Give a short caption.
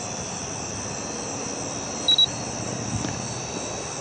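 Electric motor and propeller of an FMS Firefly RC plane flying overhead, its whine gliding up and down.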